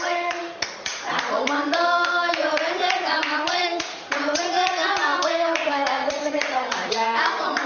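A group of children singing together while clapping their hands in a steady rhythm, with two short breaks in the singing.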